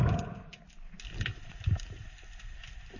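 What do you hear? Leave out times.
Water sloshing and gurgling around a snorkelling diver's underwater camera.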